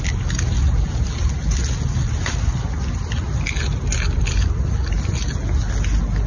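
Yorkshire terrier chewing pea pods and nosing through the pea vines: scattered crisp crunches and leaf rustles over a steady low rumble.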